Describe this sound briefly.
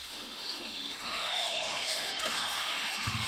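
A few light clinks of a metal spoon against a glass bowl.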